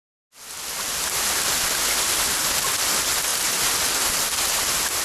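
A steady, even hiss of rushing noise, fading in about half a second in and tailing off near the end.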